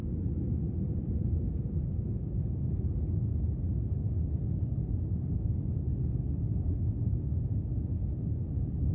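Steady cabin noise inside a jet airliner climbing out after takeoff: a low, even drone of the jet engines and rushing air.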